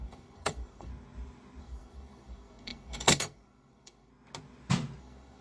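Sharp handling clicks and knocks from fitting an Intel i5-2500K processor into a motherboard's LGA1155 socket. There are three clicks, the loudest, a double one, about three seconds in.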